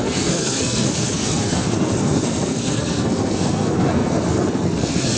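Cyclone wind blowing hard and steadily, buffeting the microphone.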